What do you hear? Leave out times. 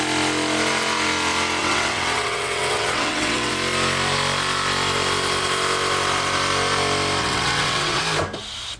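Handheld electric sheet-metal cutter running under load as it cuts sheet steel along a marked line, the motor's pitch shifting slightly with the load.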